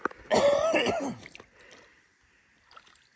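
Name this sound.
throat clearing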